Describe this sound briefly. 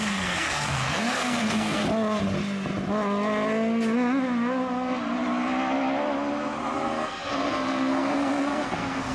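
Ford Escort rally car engine revving hard, its pitch rising and falling repeatedly through gear changes and throttle lifts.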